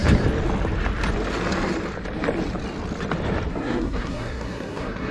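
Mountain bike being ridden on a trail: steady rumble of tyres and wind on the microphone, with scattered clicks and rattles, slowly getting quieter.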